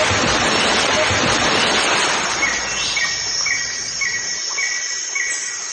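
Outdoor nature ambience: a rushing noise in the first half, then a short high chirp repeated evenly about twice a second.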